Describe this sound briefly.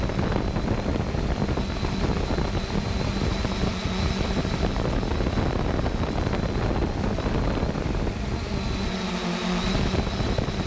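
Quadcopter drone's propellers and motors running steadily, heard close up from the drone's own camera.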